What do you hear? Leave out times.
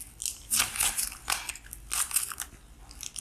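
Red modelling clay with a dried, cracked crust being squeezed and torn apart by hand, giving irregular bursts of crisp crunching and crackling.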